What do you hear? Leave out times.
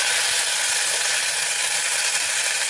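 Choy sum greens sizzling in hot oil in a nonstick pan as they stir-fry and wilt.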